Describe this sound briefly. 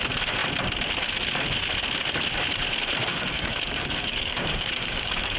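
Hail hitting the car's roof and windshield, heard from inside the moving car as a loud, steady, dense noise.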